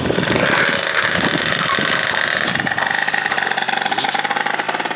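A moped's 70cc two-stroke engine with a 2Fast Dragster setup running at high revs as the bike pulls away, growing fainter after about three seconds.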